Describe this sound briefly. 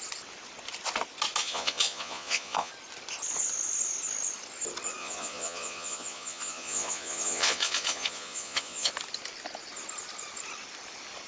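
Bamboo poles and branches knocking, creaking and snapping as they are handled, with leaves rustling.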